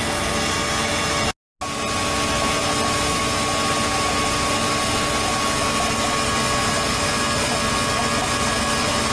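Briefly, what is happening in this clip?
Flow-through ultrasonic cleaning tank running: a steady mechanical hum and hiss from the circulating pump, the water jet and the ultrasonic transducers, with many steady whining tones over the noise.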